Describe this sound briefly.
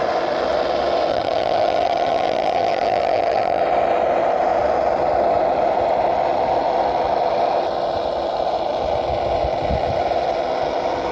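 1:10-scale RC GAZ-66 crawler truck driving off-road: its Das Mikro TBS Mini sound module plays a simulated truck engine through small onboard speakers, over the brushed electric motor and geared drivetrain.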